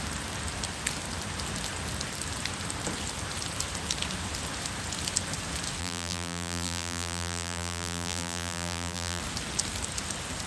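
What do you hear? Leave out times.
Steady rain falling on wet paving and garden plants: an even hiss with many small, sharp drop ticks scattered through it.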